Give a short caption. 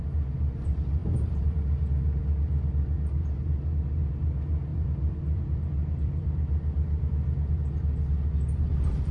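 Scania L94UB bus's nine-litre five-cylinder diesel engine and ZF ecomat automatic gearbox heard from inside the cabin while driving: a loud, low, steady drone whose note changes several times as the bus speeds up and the gearbox shifts.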